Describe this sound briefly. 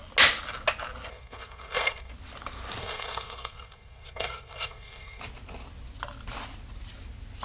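Plastic clicks and rattles of a Bruder XE 5000 toy excavator's arm and bucket worked by hand, scooping and dropping scraps of torn cardboard.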